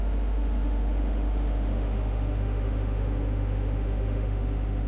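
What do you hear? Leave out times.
Isuzu IP25 25 kVA silent-canopy generator set running steadily, its JE493DBE in-line four-cylinder diesel engine giving a deep, even drone.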